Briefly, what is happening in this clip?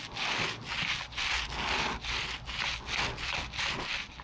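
Paint roller loaded with emulsion paint rolled back and forth over rough concrete.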